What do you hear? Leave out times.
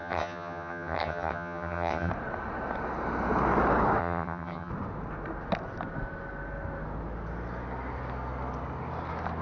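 Bicycle being ridden, heard from a camera on the handlebars: steady rolling and wind noise with frequent sharp rattles and knocks from the bike over bumps.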